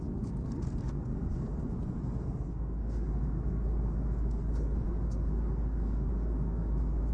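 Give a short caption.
Steady low rumble of jet engines and airflow heard inside an Airbus A330-200 cabin.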